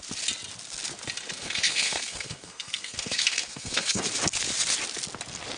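Footsteps crunching through snow and brushing past dry twigs and bare branches. A few light metallic clinks come from a hand ice auger being carried along.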